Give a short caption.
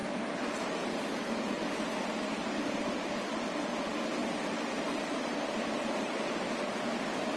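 Cell phone circuit-board dismantling machine and its fume-extraction blower running, a loud, steady whirring hiss with a faint hum.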